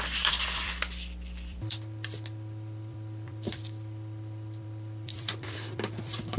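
A sheet of A4 paper folded in half and the crease pressed flat by hand: faint rustling, with a few short sharp crinkles and scrapes scattered through.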